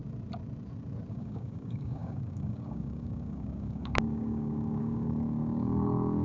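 A low rumble, then a single sharp click about three and a half seconds in, after which a boat engine is heard running steadily, growing a little louder near the end.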